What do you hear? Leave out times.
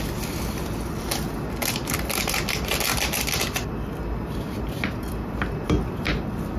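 Small kitchen handling sounds.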